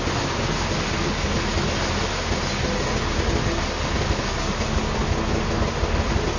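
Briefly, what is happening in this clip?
Large vertical band sawmill cutting a slab lengthwise from a big hardwood log: steady, loud machine and blade noise with a low hum underneath, without a break.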